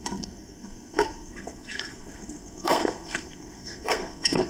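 Sharp hits of a rally in play: one about a second in, the loudest a little before three seconds in, then several quick hits close together near the end.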